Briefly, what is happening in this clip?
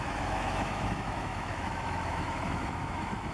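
Peterbilt bucket truck's diesel engine idling steadily.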